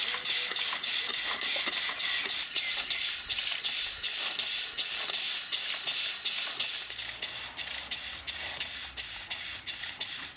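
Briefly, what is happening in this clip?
Brunell Models grasshopper model beam engine running under steam: a steady rhythm of quick exhaust beats over a continuous hiss of steam.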